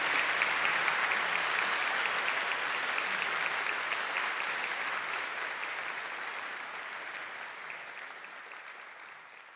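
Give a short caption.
Audience applause at the close of an a cappella choral piece.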